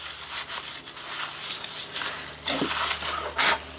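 Cloth duster wipe rubbing over the glass and metal bezel ring of an aircraft instrument's front cover: a run of uneven scrubbing strokes, with a louder stroke about three and a half seconds in.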